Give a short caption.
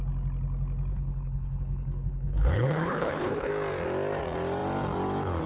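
Dodge Charger Hellcat's supercharged V8 idling with a steady low burble.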